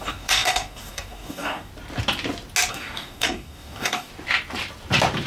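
Bren light machine gun and kit being rummaged out and lifted: a series of separate metallic clicks, knocks and clanks.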